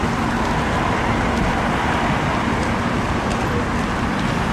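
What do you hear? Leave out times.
Steady city road traffic noise.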